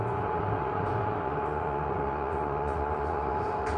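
Steady mechanical room hum with a few fixed tones and a low rumble, with a few faint clicks.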